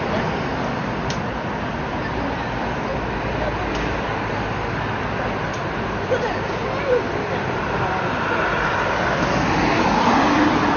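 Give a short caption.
Steady road traffic at a roadside bus stop.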